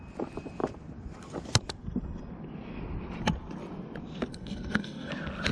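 Scattered sharp clicks and knocks, a dozen or so at irregular intervals, over a low wind rumble on the microphone.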